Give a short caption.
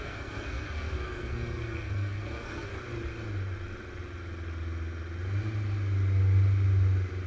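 Dune buggy engine revving up and down while driving.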